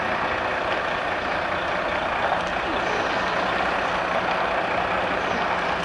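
Articulated lorry's diesel engine running steadily as the tractor unit and curtainsider trailer move slowly across the yard.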